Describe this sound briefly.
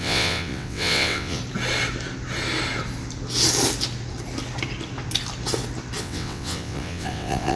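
A person eating noodle soup: irregular slurps and chewing of noodles, with the metal fork clinking and scraping against a glass bowl.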